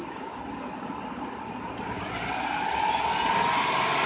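Garden hose with a spray nozzle running water into a Subaru Forester's radiator filler during a coolant flush, over a steady low rumble. The hiss of the water grows stronger about two seconds in, and a faint whistling tone rises slightly near the end.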